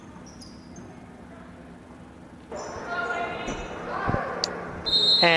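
Basketball gym ambience: faint voices in a large hall with a ball bounce about four seconds in. A short high, steady whistle-like tone follows about five seconds in, and a commentator's voice comes in near the end.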